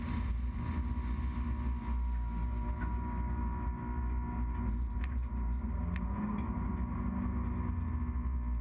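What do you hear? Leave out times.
Race car engine running at low, shifting revs as the car rolls slowly, with a steady low rumble underneath.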